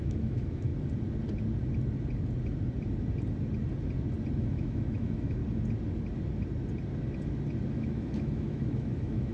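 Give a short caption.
Steady low rumble of a moving car's engine and tyres, heard from inside the cabin.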